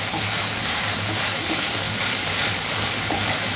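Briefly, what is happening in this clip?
Onion, capsicum, carrot and shredded chicken sizzling in oil in a nonstick pan while a wooden spatula stirs and tosses them: a steady frying hiss with soft repeated scraping strokes, over a steady low hum.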